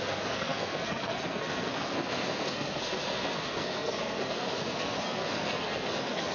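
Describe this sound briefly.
Freight train cars rolling past at close range: steady noise of steel wheels running on the rails, with faint high ringing tones above it.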